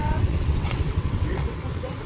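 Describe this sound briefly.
Motor scooter engine idling with a steady low rumble.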